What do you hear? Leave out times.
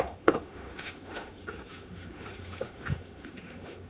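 Hands kneading stiff, oiled wheat-flour dough in a stainless steel bowl: irregular soft squelches and slaps of the dough, with occasional light knocks against the metal bowl.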